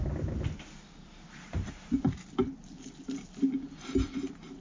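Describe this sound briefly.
Hands assembling a fried fish sandwich on a plate: lettuce dropped on and the top of a soft roll set in place and pressed down.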